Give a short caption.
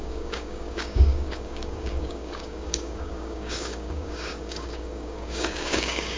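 A person eating naengmyeon (Korean cold noodles in broth) with metal chopsticks: scattered small clicks and mouth sounds.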